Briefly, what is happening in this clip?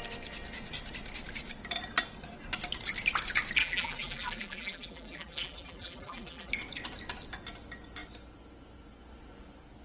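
Wire whisk beating eggs and liquid in a glass mixing bowl.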